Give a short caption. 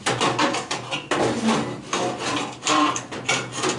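Sheet-metal wiring cover of a fluorescent light fixture scraping and knocking as it is pushed up into the fixture housing over the wires, a string of irregular rubs and sharp clicks.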